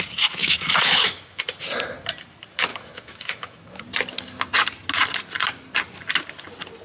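Hands handling a Go Fast Campers quick-release rooftop tent mount and its lock on the tent track: scattered small clicks and taps of metal and plastic parts, with a short rustle about half a second in.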